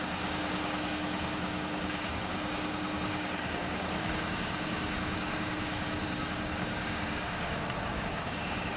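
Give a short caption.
2006 Ford F550 bucket truck's engine running steadily while it drives the ETI aerial lift's hydraulics and the boom is raised.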